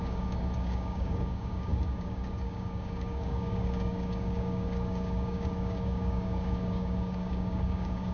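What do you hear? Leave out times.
Steady cabin noise of a Bombardier CRJ700 jet taxiing, its rear-mounted General Electric CF34 turbofans giving a low rumble with a steady hum and a few steady tones.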